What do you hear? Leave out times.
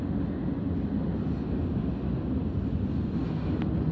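Steady low rumble of a train approaching in the distance.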